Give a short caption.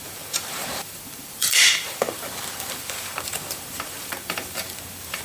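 Bicycle hand tools, a hex wrench and a cable cutter, working the shift cable at a SRAM X9 rear derailleur.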